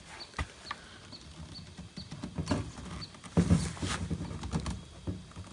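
PVC elbow being pushed and twisted onto a freshly glued PVC pipe joint: irregular plastic knocks and scraping, loudest about three and a half seconds in, as the fitting is rotated into line before the solvent cement sets.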